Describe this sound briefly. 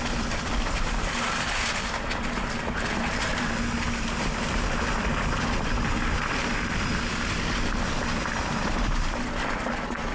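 Electric mountain bike riding a dirt trail covered in leaves: tyres rolling over dirt and leaves, with a steady rush of wind and trail noise and a faint steady low hum throughout.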